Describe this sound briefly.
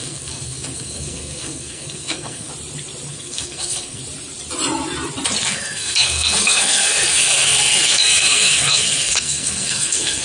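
Hot oil sizzling as wheat-dough chukke ke phool deep-fry in a steel kadai, with a slotted steel spoon clinking and scraping against the pan a few times.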